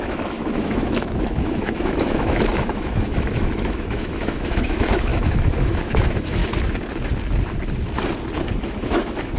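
Wind buffeting the action camera's microphone while an e-mountain bike rides over rough ground, with a steady low rumble and scattered knocks and rattles.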